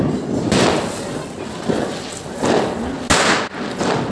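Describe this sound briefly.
Diwali firecrackers going off in the streets: several sharp bangs at irregular intervals.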